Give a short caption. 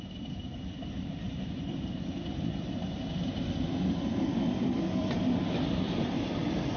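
Class 31 diesel locomotive with its English Electric V12 engine, growing louder as it approaches and passes at speed.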